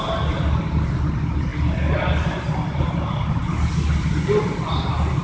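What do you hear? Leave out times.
Workshop background.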